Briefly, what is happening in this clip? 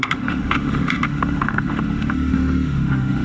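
Outboard motor of a small inflatable Zodiac running steadily under way while trolling, with irregular knocks and clicks over it.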